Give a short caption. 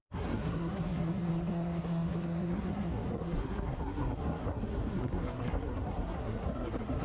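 Center-console fishing boat running at speed: a steady engine drone under the rush of wind on the microphone and water from the wake.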